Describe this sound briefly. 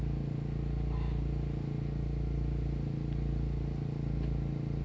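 Outdoor ambience dominated by breeze rumbling on the microphone, over a steady low hum.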